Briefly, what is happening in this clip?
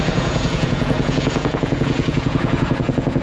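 Boeing Chinook HC2 tandem-rotor helicopter flying overhead: a rapid, even beat from its two three-bladed rotors.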